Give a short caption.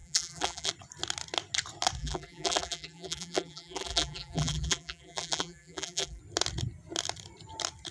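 Raw, uncooked rice grains being crunched and chewed close to the microphone.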